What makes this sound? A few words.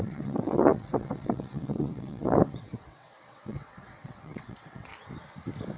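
wind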